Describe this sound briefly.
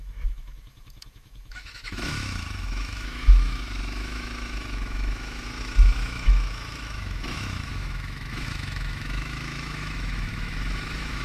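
Two-wheel-drive ATV engine running while being ridden, with wind buffeting the microphone in loud low gusts.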